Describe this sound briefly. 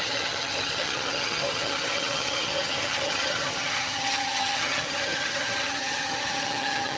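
Hammer N3800 bandsaw with a 3/4-inch SuperTuff Fastcut blade running free with a steady hum.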